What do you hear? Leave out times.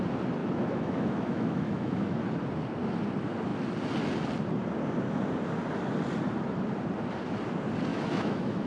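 Rough surf breaking steadily, with wind buffeting the microphone.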